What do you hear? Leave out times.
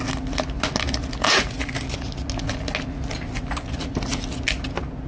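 Trading cards and a clear hard plastic card case handled by hand: scattered small clicks and rustling.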